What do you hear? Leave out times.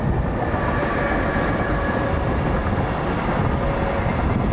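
Container freight train passing, a steady loud rumble and rush of its wagons' wheels on the rails.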